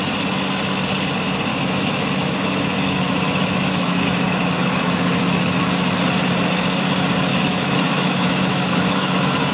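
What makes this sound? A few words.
truck engine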